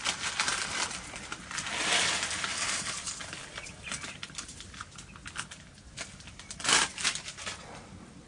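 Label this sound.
plastic wrapper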